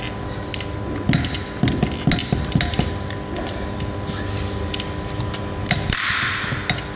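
Individual wires of a 25 mm steel wire rope snapping under the blade of an ENERPRED RTA-50 hydraulic cable cutter. The sharp, irregular clicks come several to a second at times, with the sharpest snap about six seconds in.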